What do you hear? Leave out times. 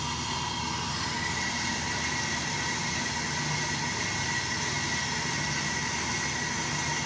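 AMMCO brake lathe taking a rough cut on a large cast-iron brake rotor: a steady hiss of the bits cutting over the hum of the lathe.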